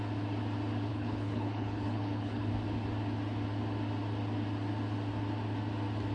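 Chopped ginger and garlic sizzling in hot oil in a wok as they are stirred with a wooden spatula, over a steady low mechanical hum.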